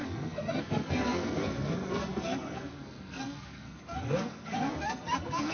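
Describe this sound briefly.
A Dodge muscle car's V8 engine revved in short rising blips.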